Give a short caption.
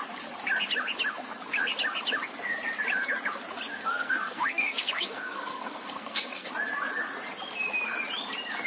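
White-rumped shama singing a continuous run of phrases, fast trills and sliding whistled notes, over a steady trickle of running water.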